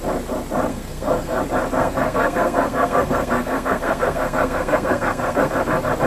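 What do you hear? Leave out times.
Pen scribbling back and forth on paper, shading in a small sketch.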